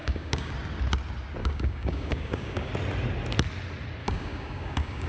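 Basketballs bouncing on a wooden sports-hall floor: irregular sharp thumps, about two to three a second, over a steady low rumble.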